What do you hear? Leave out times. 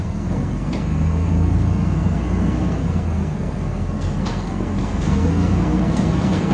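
Cabin noise inside a MAZ-105 articulated diesel city bus under way: engine hum and road noise.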